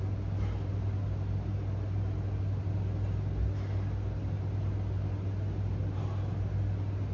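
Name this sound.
breathing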